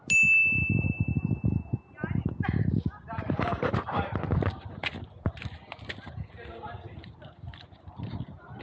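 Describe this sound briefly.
Footsteps on stone and rubble with camera handling knocks, a steady run of irregular steps and thumps.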